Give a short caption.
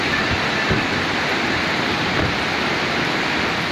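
Heavy rain falling, a steady even hiss.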